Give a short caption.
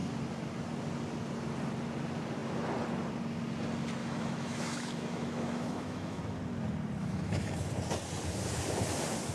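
Small boat's motor running steadily over the wash of water and waves.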